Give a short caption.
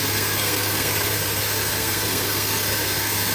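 Homemade sawmill bandsaw running steadily, its blade sawing lengthwise through a large squared timber: a constant low hum under an even hiss of cutting.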